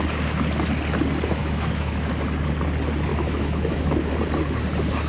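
Boat motor running at speed underway with a steady low drone, over a constant rush of wind and water.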